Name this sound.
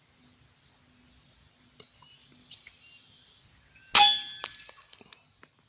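rifle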